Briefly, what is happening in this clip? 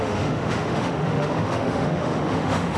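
A train passing close by, growing steadily louder.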